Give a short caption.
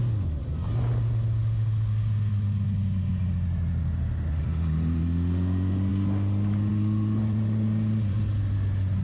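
Suzuki GSX-R1000 K7 inline-four engine slowing down.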